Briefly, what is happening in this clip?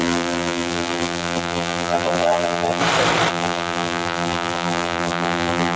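A field of racing karts running laps together on a dirt oval. Many small single-cylinder engines blend into one dense, steady drone, and now and then a single engine's pitch rises or falls as it passes.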